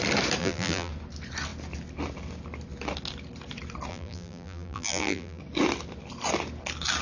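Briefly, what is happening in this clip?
A person biting into and chewing crunchy food, with irregular sharp crunches and quieter chewing between them.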